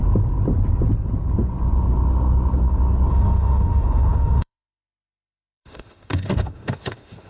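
Low, steady engine and road rumble inside a moving car, cutting off abruptly about four and a half seconds in. After a second of silence come a few sharp knocks and clicks.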